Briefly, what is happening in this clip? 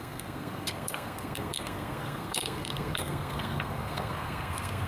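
Small steel pick clicking and scraping against the beveled washer inside a Ford 6.0L diesel fuel injector's top seal bore.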